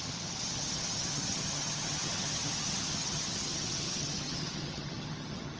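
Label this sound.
ocean waves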